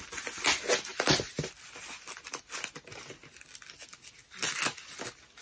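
Cardboard and plastic doll packaging being torn and pulled open by hand: two sharp rips close together about half a second in, with smaller crinkling around them, then another short bout of ripping and crinkling near the end.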